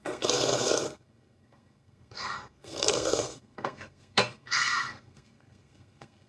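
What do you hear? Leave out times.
Child slurping millet porridge from a bowl and spoon.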